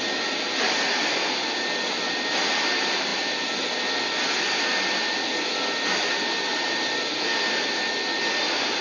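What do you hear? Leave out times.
Hoover C2818 commercial tub vacuum cleaner with a 1000 W motor running steadily as its floor tool is pushed back and forth over carpet. It gives a constant rush of air with a fixed high whine, and the sound swells slightly with each stroke of the floor tool.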